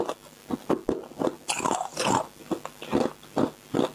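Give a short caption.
Close-up crunching and chewing of a block of packed crushed ice.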